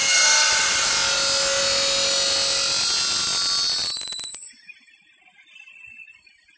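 Large circular saw blade of an aluminium profile machining centre cutting through an aluminium extrusion: a loud, high screech with ringing tones. The screech stops abruptly about four and a half seconds in, leaving a faint high ring.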